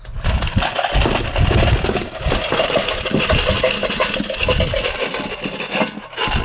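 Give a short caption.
Small stones poured from a metal can onto a flat panel and pushed about by hand, clattering and rattling in two spells.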